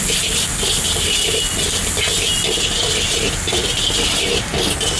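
Metal ladle scraping and clanking against a steel wok in quick repeated strokes as chopped vegetables are stir-fried, over a steady low rumble.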